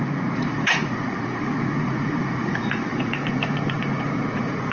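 A single sharp knock about a second in, followed from near the middle by a scatter of faint, light ticks.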